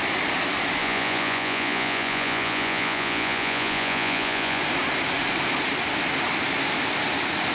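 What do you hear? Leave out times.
Single-tier waterfall in heavy rainy-season flow, water pouring down a rock face into a plunge pool: a loud, steady rush.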